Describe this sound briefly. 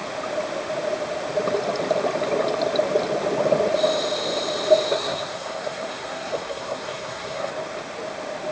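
A scuba diver breathing through a regulator underwater, heard from close by.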